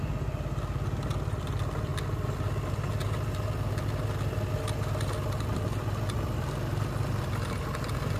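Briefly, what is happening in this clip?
JCB 3DX backhoe loader's diesel engine running at a steady pace as the machine drives along a dirt track, with light clicks and rattles here and there over the engine.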